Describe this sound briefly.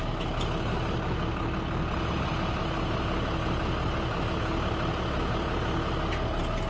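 Roll-off truck's engine running steadily on the road.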